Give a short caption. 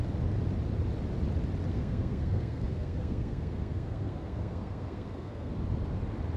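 Wind buffeting an outdoor camera microphone: a steady low rumble that swells and eases with the gusts.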